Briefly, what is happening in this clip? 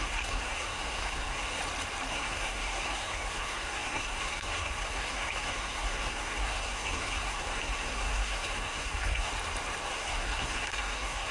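Shallow river rapids rushing over rocks: a steady, even noise of running water, with a few short sharper splashes now and then.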